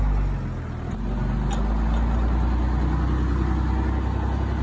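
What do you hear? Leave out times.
Diesel engine of heavy earth-moving machinery running under load.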